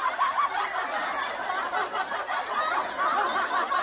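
Canned laughter: many people snickering and chuckling at once in a dense, unbroken laugh track.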